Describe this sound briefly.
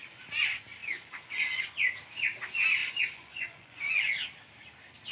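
Babblers calling: a long run of short, harsh, chattering calls repeated many times over, several birds answering one another.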